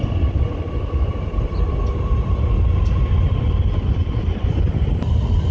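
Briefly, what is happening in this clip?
Metra Electric bilevel electric multiple-unit train moving along the platform, with a low rumble of wheels on rail and a steady whine.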